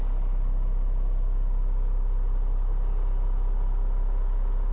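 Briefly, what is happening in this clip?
Cement mixer truck's diesel engine running steadily, heard from inside the cab as a deep, even rumble. It starts abruptly just after the opening.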